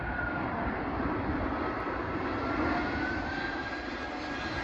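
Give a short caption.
Jet airliners on final approach passing low.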